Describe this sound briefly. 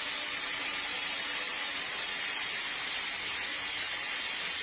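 Sawmill band saw running and cutting lengthwise through a log: a loud, steady noise of the blade and machinery that does not let up.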